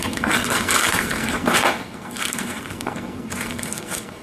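Plastic packaging bag crinkling as it is handled and rummaged through, in irregular bursts that are loudest in the first two seconds and lighter afterwards.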